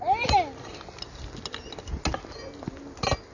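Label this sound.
knocking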